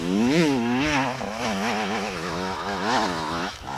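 Enduro motorcycle engine revving hard, its pitch rising and falling about twice a second as the throttle is worked. A sharp click comes near the end.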